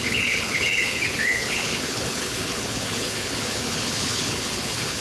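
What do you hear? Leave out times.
Outdoor ambience.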